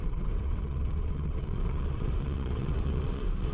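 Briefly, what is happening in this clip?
Turbocharged side-by-side UTV driving along a dirt road, its engine and driving noise running steadily.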